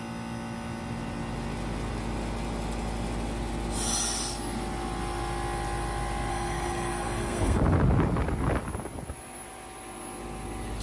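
1996 Goodman Desert Series 4-ton heat pump outdoor unit finishing its defrost cycle: a steady compressor hum, a short hiss about four seconds in, then a loud whoosh of refrigerant lasting about a second as the reversing valve shifts back. The unit drops quieter for a moment, then its running sound builds back up with a click near the end. The owner thinks the shift sounds a little like a sticking reversing valve.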